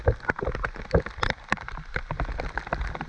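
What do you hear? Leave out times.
Heavy tropical downpour: dense, rapid raindrop ticks hitting a helmet-mounted camera over a steady rain hiss, with a low rumble underneath from a mountain bike rolling down a wet, muddy trail.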